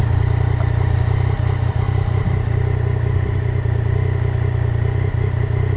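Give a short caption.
Motorcycle engine running steadily while riding along a dirt track.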